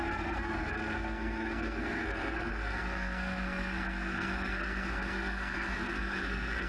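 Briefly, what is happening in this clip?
Austin-Healey Sprite / MG Midget race car's four-cylinder engine at racing speed, heard from inside the open cockpit: the engine note keeps climbing and falling as the driver works through the gears, with steady wind and road rumble underneath.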